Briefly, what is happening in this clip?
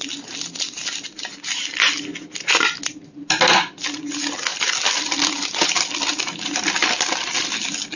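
White plastic mailer bag crinkling and rustling as it is handled and opened.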